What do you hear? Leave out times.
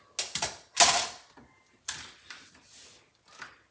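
Irregular clicks, knocks and rattles of plastic HO scale train track and model pieces being handled and pulled apart.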